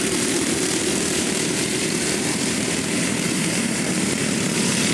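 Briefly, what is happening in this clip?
Several racing kart engines running at speed in a pack on a dirt oval, a steady, unbroken buzzing drone.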